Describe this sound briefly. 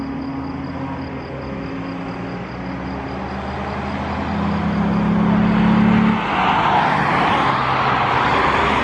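Piaggio P180 Avanti's twin pusher turboprop engines climbing away after take-off.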